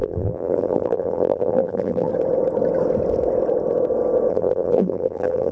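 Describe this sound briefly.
Boat engine heard underwater: a loud, steady hum with a few held tones and occasional short knocks.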